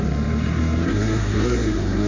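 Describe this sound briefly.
Honda CRF250 dirt bike's single-cylinder four-stroke engine running under constantly changing throttle. Its pitch rises and falls over and over as it is ridden.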